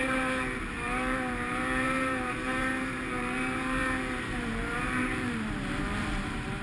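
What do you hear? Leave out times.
Snowmobile engine running hard, its revs rising and falling over and over as the sled rides across snow.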